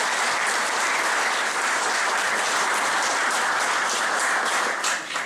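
An audience applauding: steady, dense clapping that dies away shortly before the end.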